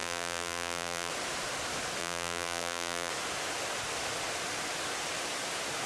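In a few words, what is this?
waterfall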